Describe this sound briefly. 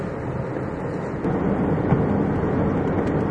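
Steady road and wind noise heard from inside a moving car, with no distinct events.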